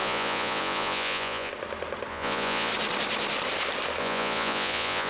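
Automatic-weapons fire in a firefight: many rapid shots overlapping in long, sustained bursts, with a short lull about one and a half seconds in before it picks up again.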